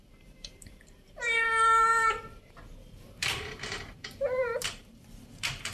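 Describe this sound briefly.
A cat meowing again and again.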